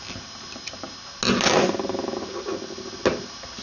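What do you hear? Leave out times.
Small metal clicks and scrapes of a T-handle driver tightening the four cover bolts of a brass solenoid valve.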